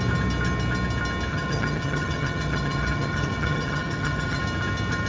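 Level-crossing warning bell ringing in a steady repeated pattern while the crossing is closed, over a low rumble of traffic or an approaching train.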